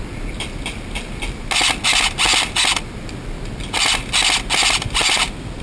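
Airsoft rifle firing short bursts: four quick bursts about one and a half seconds in, then four more about three and a half seconds in, followed by a few faint clicks near the end.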